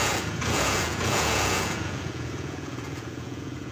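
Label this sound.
scooter engine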